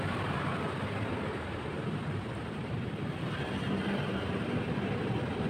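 Street traffic: steady engine rumble of passing vehicles, growing louder near the end as one draws closer.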